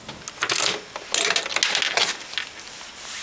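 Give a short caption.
Keys jingling and clicking in the ignition lock of a 49.5cc scooter as the key is turned to release the underseat latch.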